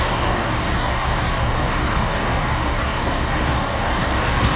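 Steady outdoor background rumble and hiss with no distinct event, heaviest in the low end.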